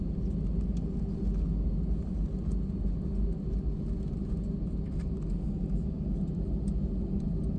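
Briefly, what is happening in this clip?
Steady low rumble of an Airbus A320 cabin while taxiing after landing: engines at taxi idle and wheels rolling on the taxiway, with a few faint clicks.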